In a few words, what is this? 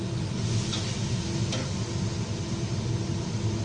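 stir-frying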